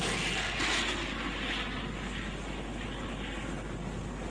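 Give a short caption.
Rushing noise of anti-aircraft missiles in flight.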